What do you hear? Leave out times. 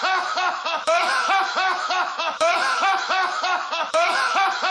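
A man's deep, hearty laughter going on without a pause, in rapid repeated ha-ha pulses.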